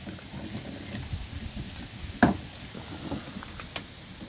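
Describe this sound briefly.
Dogue de Bordeaux puppies gnawing and scrabbling at raw knuckle bones on a wooden deck: scattered soft clicks and taps.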